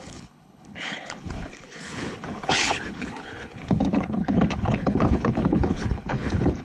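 Handling noise of a largemouth bass being gripped and lifted inside a plastic kayak: a few rustles, then from about four seconds in a rapid run of knocks and rattles against the hull and gear.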